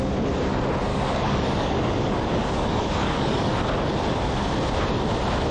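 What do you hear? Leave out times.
Wind buffeting the microphone on a motorboat running at speed, over the steady rush of its churning wake and the low drone of its engines.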